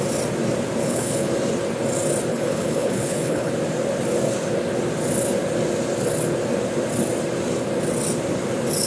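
A Scottish Straight cat purring while its belly is rubbed, mixed with the steady hum of a computer. Soft rustles of a hand stroking its fur come every second or so.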